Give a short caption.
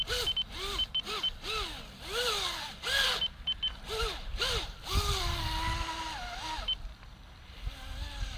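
Motor of a small radio-controlled catamaran speed boat running across the water, its whine rising and falling in pitch as the throttle is worked through turns. Wind gusts on the microphone, and the sound briefly cuts out many times.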